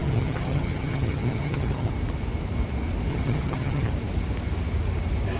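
Outdoor ambience dominated by a low, steady rumble, with a faint steady high tone above it and a few faint ticks.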